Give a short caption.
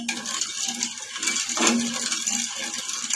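Steel ladle stirring sugar and water in a metal kadai, scraping and clinking against the bottom of the pan in a run of small clicks, as the sugar is dissolved for syrup.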